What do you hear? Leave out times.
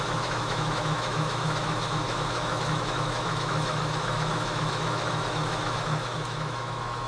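Metal lathe running under a facing cut on a large 4140 steel workpiece: a steady mechanical hum with a higher steady tone.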